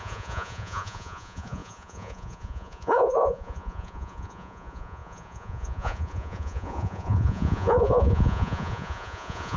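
A dog barking in two short bursts about five seconds apart, the first about three seconds in and the second a little before eight seconds in, over a low rumble of wind on the microphone.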